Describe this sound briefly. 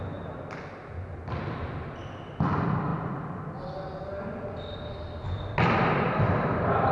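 Volleyball rally in an echoing sports hall: the ball is struck several times with sharp smacks that ring on in the hall.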